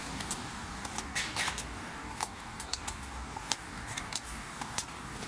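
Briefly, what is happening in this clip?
Road traffic on a busy road, cars passing close by in several swells, with the sharp irregular clip of shod horses' hooves walking on a concrete footpath.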